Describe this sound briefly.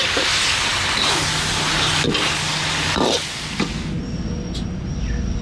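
Whole quail deep-frying in a metal wok of hot oil, sizzling steadily.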